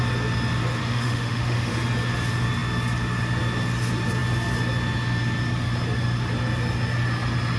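Roomba robot vacuum running across a bare concrete floor: a steady motor hum with a thin, steady high whine above it.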